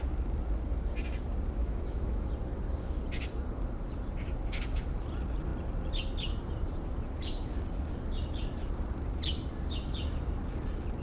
東三湖, 三湖村 Xihu Township - next to the high-speed railway
A variety of birds call, traffic sound, next to the high-speed railway, Binaural recordings, Sony PCM D100+ Soundman OKM II